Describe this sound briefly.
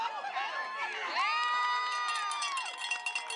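Football crowd in the stands cheering and yelling as a play ends in a tackle.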